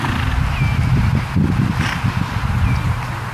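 Horse trotting in a sand dressage arena: an uneven low rumble of hoofbeats and breathing that swells, is loudest about one and a half seconds in, then fades.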